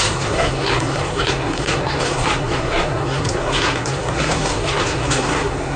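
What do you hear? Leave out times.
People chewing and biting food eaten by hand, with many small clicks and crunches, over a steady low hum.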